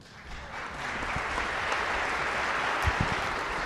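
Audience applauding, building up about half a second in and then holding steady.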